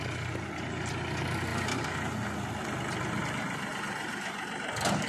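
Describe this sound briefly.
Diesel engines of a JCB 3DX backhoe loader and a Powertrac Euro 50 tractor running, the tractor driving up with its trolley.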